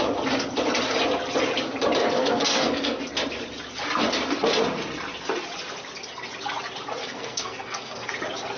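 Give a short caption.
Water splashing and dripping off a freshly washed lawnmower as it is turned over by hand on a wire rack.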